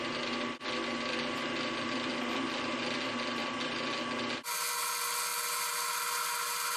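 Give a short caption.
WEN 4225 floor drill press running with a center drill cutting into solid steel: a steady machine whine with several steady tones.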